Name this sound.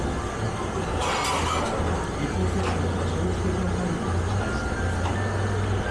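rumble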